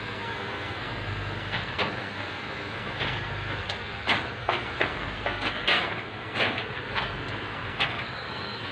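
Truck engine running with a steady low hum, over which come a dozen or so sharp, irregular metallic clicks and knocks as hands work the hydraulic control levers and fittings on a car carrier deck.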